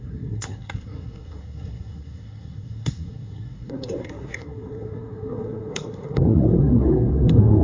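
Plastic wiring-harness connectors of a TC500 motor controller being pushed together by hand, giving several sharp clicks as they latch, the loudest about three seconds in; the click is the sign of a secure, fully seated connection. A louder steady low noise comes in abruptly about two thirds of the way through.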